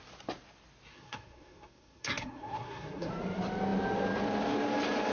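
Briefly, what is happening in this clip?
A few light clicks.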